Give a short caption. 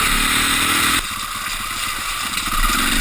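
KTM off-road motorcycle engine running and revving up and down as the bike is ridden over a rough, wet trail.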